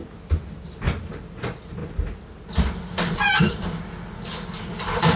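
Scattered soft knocks off camera, a brief high squeak about three seconds in, and a louder knock near the end.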